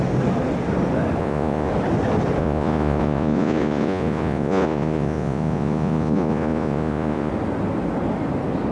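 Railway station ambience: a steady rushing noise with a faint low hum, with brief louder swells about three and a half, four and a half and six seconds in.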